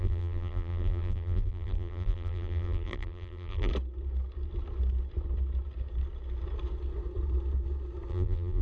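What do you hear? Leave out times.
Bicycle riding fast downhill over gravel and a dirt trail: steady rumbling wind on the camera microphone over tyre noise, with a few sharp clicks and rattles from the bike over bumps.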